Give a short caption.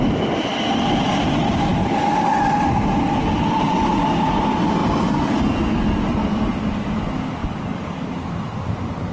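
Elizabeth line Class 345 Aventra electric train pulling away and accelerating, its traction motors giving a whine in several tones that climbs steadily in pitch over the rumble of wheels on rail.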